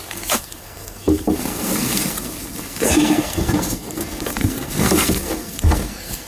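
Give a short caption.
Hands breaking apart and rummaging through the compost of a potato pot, an irregular run of crumbling and rustling noises.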